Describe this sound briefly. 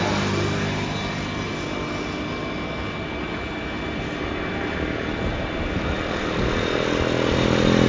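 Jet engines of a Boeing 737-800 (CFM56-7B turbofans) on final approach: a steady hum with a thin high whine.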